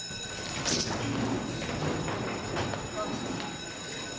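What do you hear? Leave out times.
An electric school bell ringing steadily over the chatter of a crowd of pupils.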